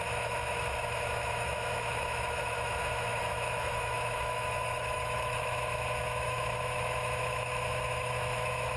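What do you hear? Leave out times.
Honda CBR1000RR Fireblade's inline-four engine running at a steady cruise with wind and tyre noise on a low front-wheel mount. The pitch and level hold even, with no revving or gear changes.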